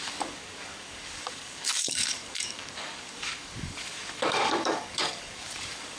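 Small metal screws clinking and rattling against each other as they are tipped onto a cloth rag and rubbed dry, in three short spells.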